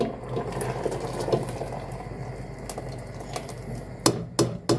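Thick coconut rice pudding bubbling in a pot as its milk reduces, a steady crackle of small bursting bubbles. About four seconds in, a utensil knocks sharply against the pot several times.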